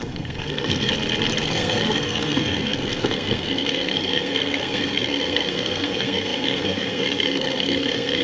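Steady riding noise from a recumbent trike rolling along an asphalt bike path: tyre rumble and wind rushing over the mounted camera, with a faint steady whine.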